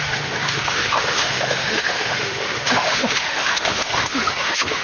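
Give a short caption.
Muddy water trickling and splashing out of a drain pipe into a shallow ditch, with occasional sharp splashes in the water.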